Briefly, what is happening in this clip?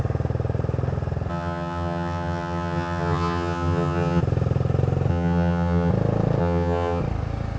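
Bajaj Dominar 400's single-cylinder engine running as the motorcycle is ridden.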